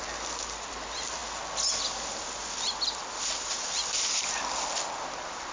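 Old straw thatch being ripped out by hand and thrown down the roof, rustling and crackling in short snatches, loudest a little past halfway. A few brief bird chirps sound in the background.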